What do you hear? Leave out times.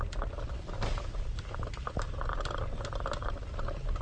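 Bicycle rattling over a rough road.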